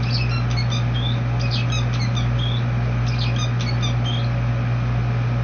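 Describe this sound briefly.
A cat chattering.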